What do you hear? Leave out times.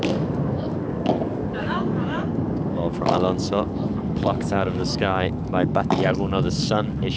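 Padel rally.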